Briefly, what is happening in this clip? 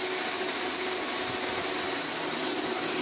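Steady, loud industrial machinery noise: a continuous hiss with a thin high whistle that drifts slightly in pitch and a lower hum underneath, never pausing.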